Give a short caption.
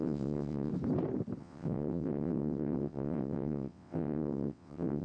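Wind buffeting the microphone.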